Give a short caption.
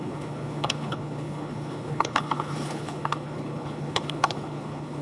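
A quiet, darkened hall with a steady low hum, broken by a handful of light clicks and knocks, some in quick pairs or small clusters.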